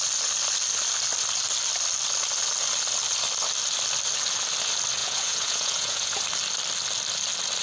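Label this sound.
frying food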